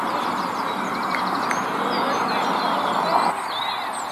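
Small birds chirping and twittering over a steady outdoor background hiss.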